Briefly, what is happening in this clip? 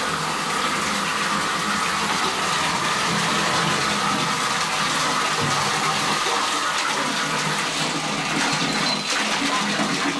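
Bath tap running, water pouring steadily into a bathtub as it fills.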